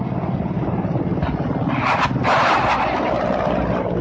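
Military transport helicopter flying low and close, its main rotor making a fast, steady chop under the engine noise. A louder rush swells about two seconds in as it passes nearest.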